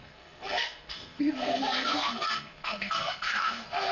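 Toddler laughing in a run of repeated bursts, starting about a second in.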